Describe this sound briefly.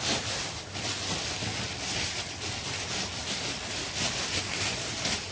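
Clear plastic packaging crinkling and rustling without a break as it is handled and pulled off a comb binding machine being unboxed.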